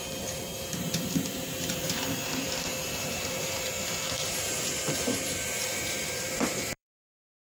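N scale Kato Alco PA-1 model diesel locomotive and passenger car running on track, a faint steady motor whir with small scattered wheel clicks. A sharper knock comes near the end, and the sound cuts off abruptly just after.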